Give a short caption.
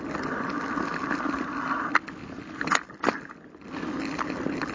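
Mountain bike rolling over a dirt singletrack: a steady rumble of tyre and rattle noise.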